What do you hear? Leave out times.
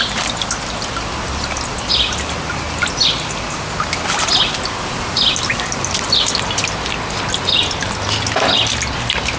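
Water in a paddling pool splashing and dribbling in small, irregular splashes as a baby slaps at it.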